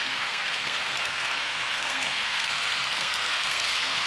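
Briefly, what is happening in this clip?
Model train running on the layout's track.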